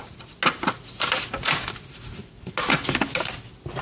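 A clear plastic window sheet being handled and folded along its score lines, giving scattered light crinkles and clicks.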